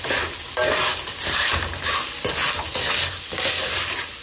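Wooden spatula stirring raw rice, onion and garlic as they toast in hot oil in a nonstick skillet: dry grains scraping and rattling in repeated strokes over a light sizzle. A sharp tap of the spatula on the pan rings out about a second in, with another near the end.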